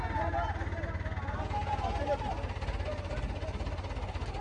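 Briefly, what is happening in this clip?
Steady low diesel engine rumble of a mobile crane running while it holds a suspended load, under the chatter of a crowd.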